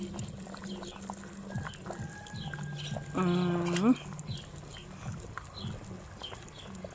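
Thick pea soup at a rolling boil in a cast-iron cauldron over a campfire, bubbling faintly. A farm animal bleats once, about three seconds in; the call rises at its end and is the loudest sound.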